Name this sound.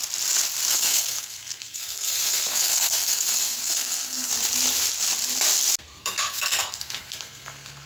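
plastic and dishes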